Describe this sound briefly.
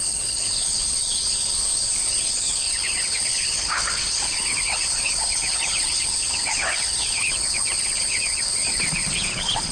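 Rural tropical outdoor ambience: a steady, high-pitched drone of insects, with birds calling over it.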